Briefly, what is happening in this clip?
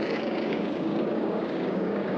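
Vintage speedway midget race cars lapping a dirt track, one after another, their engines revving up and down in pitch as they drive through the turns.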